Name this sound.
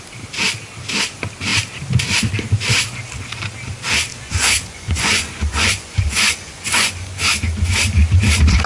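broom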